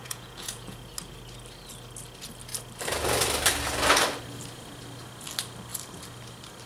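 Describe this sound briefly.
Guinea pigs chewing cucumber: many small crunching clicks scattered throughout.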